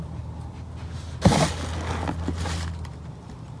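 A raccoon scrabbling against a screen door: a sudden knock about one and a half seconds in, then about a second and a half of scratchy rustling that fades.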